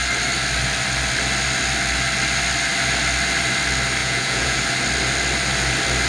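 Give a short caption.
Electric motors and propellers of a small remote-control aircraft, heard up close through its onboard camera, powering up for takeoff from the grass.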